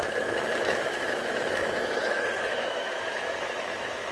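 Electric mini chopper's motor running continuously with a steady whine, its blades chopping basil, toasted almonds, sun-dried tomatoes and goat's cacioricotta into pesto. The whine sags slightly in pitch as the blades work through the mix.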